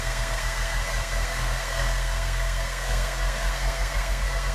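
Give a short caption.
Car subwoofers playing a loud, constant low bass test tone, driven by two strapped amplifiers while their current and voltage are clamped to measure power and box rise.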